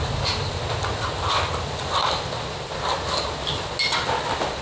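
Light clicks and taps of small plastic accessories and a packaging box being handled on a table, about half a dozen scattered through, the sharpest about two seconds in and near the end.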